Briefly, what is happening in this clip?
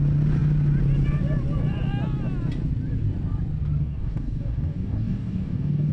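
A pickup truck's engine revving and running as it is driven in circles on a grass field, its pitch rising and falling, with people's voices over it.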